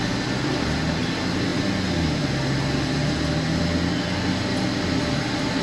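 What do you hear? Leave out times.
Car-wash vacuum hose running steadily with a broad rushing suction noise.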